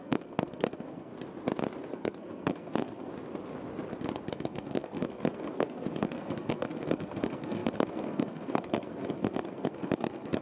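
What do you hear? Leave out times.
Fireworks display.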